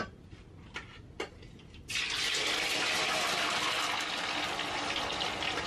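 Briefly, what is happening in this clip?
Paneer cubes frying in hot oil in a metal kadai.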